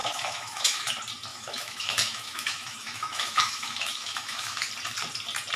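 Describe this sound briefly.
Whole boiled eggs sizzling and crackling in shallow oil in a kadai, with a few sharper clicks and spits as they are turned with a spatula.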